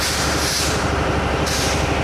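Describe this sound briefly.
Intercity passenger train running past, with a steady rumble and fast clatter of its wheels on the rails.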